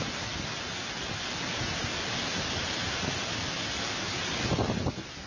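White water rushing over the rocky lip of a mountain waterfall, a loud steady roar, with wind buffeting the microphone and a stronger gust about four and a half seconds in.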